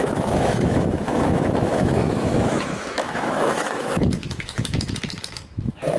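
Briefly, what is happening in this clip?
Skateboards rolling over asphalt and stone paving, with the rough rumble of the wheels broken by sharp clacks of tails and boards hitting the ground.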